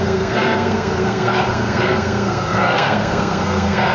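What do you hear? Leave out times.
Scania truck diesel engine running through an open, straight exhaust pipe, a loud steady rumble.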